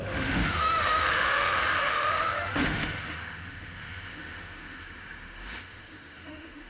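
Onboard sound of a racing truck's diesel engine running, with a loud skidding hiss setting in about half a second in and lasting about two and a half seconds. A sharp knock ends the hiss, then the sound falls back to a quieter engine drone with a few faint knocks.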